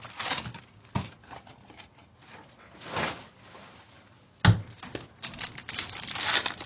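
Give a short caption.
Plastic and foil packaging of a box of 2019 Topps Chrome Jumbo baseball cards being torn open and crinkled in repeated rustling bursts.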